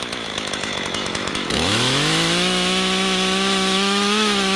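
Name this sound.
chainsaw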